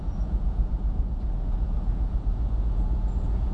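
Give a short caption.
Two-section 2M62 diesel locomotive passing close by.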